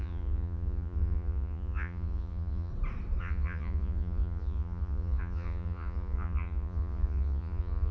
Malvern Wells, Worcestershire, UK - 5am
An experiment with longer recordings allowing the listener to engage more completely with the location.
MixPre 6 II with 2 x Sennheiser MKH 8020s.